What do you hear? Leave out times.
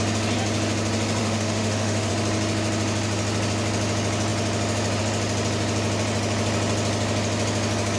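Four-stroke single-cylinder diesel engine running at a steady speed on a test rig: a constant low hum with a stack of steady tones above it, unchanging throughout.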